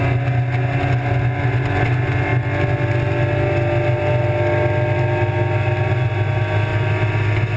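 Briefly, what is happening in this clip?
BMW E36 325's M50 2.5-litre straight-six race engine heard from inside the cabin, pulling at full throttle.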